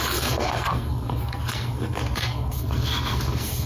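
Pages of a hardcover picture book being turned and handled: a paper rustle in the first second, then a few faint taps and rustles.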